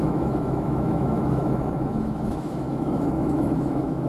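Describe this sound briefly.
Volvo B7RLE bus driving, heard from inside the rear of the empty cabin: steady engine and road noise.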